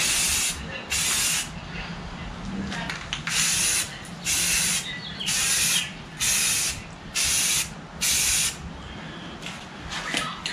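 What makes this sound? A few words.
spray can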